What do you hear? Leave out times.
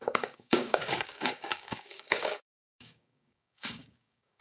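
Snack packaging being opened by hand: cardboard boxes and foil wrappers tearing and crinkling in many short bursts.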